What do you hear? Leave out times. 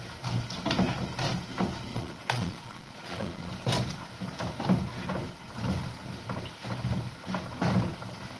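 Wooden cooking stick (mwiko) pressing and turning a mound of ugali against the sides of an aluminium pot to shape it round: irregular soft knocks and thuds.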